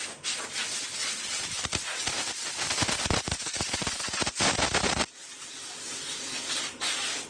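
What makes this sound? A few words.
spray gun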